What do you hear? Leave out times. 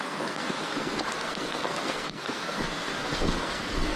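Steady hiss of rain falling on dense forest foliage, with many scattered sharp drop ticks.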